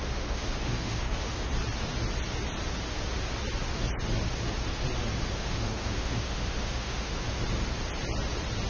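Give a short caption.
Steady static-like hiss spread evenly from low to very high pitch, with no other distinct sounds.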